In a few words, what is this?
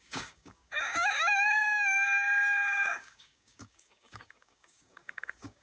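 rooster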